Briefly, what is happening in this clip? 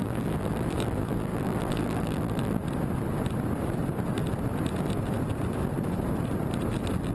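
Loud, steady wind rush on the microphone from riding a bicycle fast downhill.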